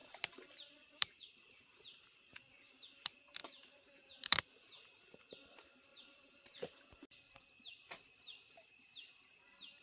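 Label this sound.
chirping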